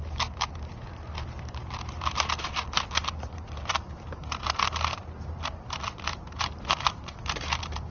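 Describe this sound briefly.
Rubik's cube turned fast in a speedsolve: quick runs of sharp plastic clicks and clacks as the layers snap round, with short pauses between the runs.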